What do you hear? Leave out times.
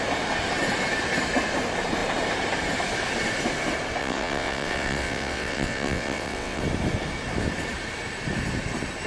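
Electric-hauled Intercity train running into the station.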